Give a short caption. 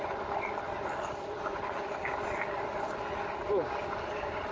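Steady wind and rolling noise from a RadMini fat-tyre electric bike ridden at about 20 mph on a gravel trail.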